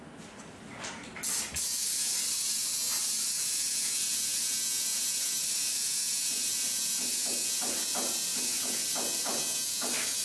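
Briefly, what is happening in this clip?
Electric tattoo machine buzzing steadily as it inks skin.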